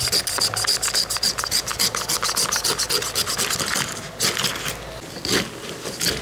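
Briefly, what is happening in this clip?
A knife scraping and cutting the rough, spiky rind off a tender green jackfruit in quick repeated strokes, with short pauses between bouts.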